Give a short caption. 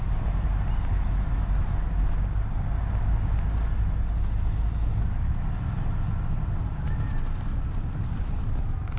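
A London bus running, heard from inside: a steady, loud low engine rumble with road and tyre noise.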